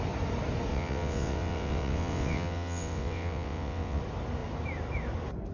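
Heavy rumble of a train running on an elevated railway above a city street, with brief high wheel squeals and a few short chirps. About five and a half seconds in, the sound cuts to a quieter, duller city ambience.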